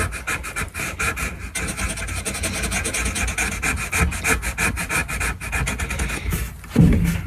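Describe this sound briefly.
A Sharpie marker rubbing and squeaking faintly along a hockey stick's shaft in short strokes as the printed lettering is traced over.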